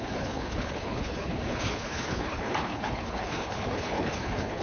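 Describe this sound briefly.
Passenger train running on the rails, heard from inside the carriage: a steady low rumble with a few separate sharp clicks of the wheels over rail joints.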